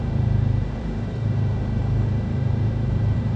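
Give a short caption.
Cessna 310Q's twin piston engines running steadily at low power, a constant low drone with a faint steady high whine over it.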